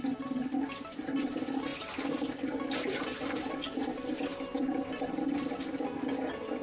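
Kitchen tap running and splashing into a bowl of water as pomegranate seeds are rinsed.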